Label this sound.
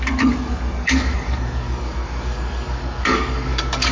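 hydraulic pump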